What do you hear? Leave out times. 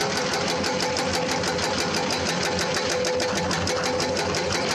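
Excavator-mounted hydraulic rock breakers hammering limestone in rapid, continuous blows over the steady drone of the excavators' diesel engines.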